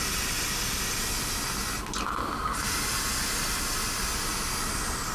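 A long, steady draw on an e-cigarette: air hissing through the airflow of a 22 mm rebuildable tank atomiser fired on a squeeze-button box mod, lasting about five seconds.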